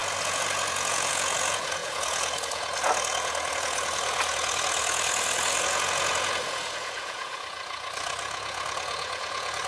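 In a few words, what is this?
tractor engine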